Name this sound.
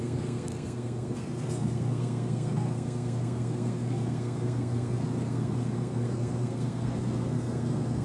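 mechanical hum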